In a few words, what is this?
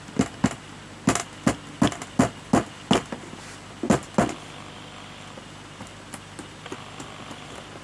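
tapping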